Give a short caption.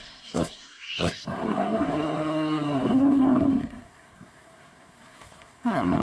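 A string of different livestock calls one after another.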